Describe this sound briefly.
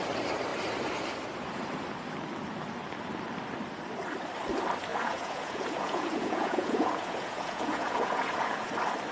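Floodwater rushing fast along a street, with heavy rain falling on it: a steady, dense noise of running water that shifts abruptly in level a couple of times.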